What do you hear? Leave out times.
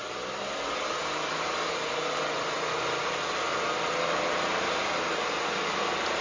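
Car driving, heard from inside the cabin.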